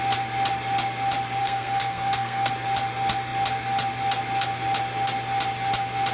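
Rohrer Spectrum erbium (Er:YAG) laser firing pulse after pulse onto facial skin during ablative resurfacing, each pulse a sharp snap, about three a second and very even. Under them run a steady high tone and the steady hum of the smoke evacuator drawing off the plume.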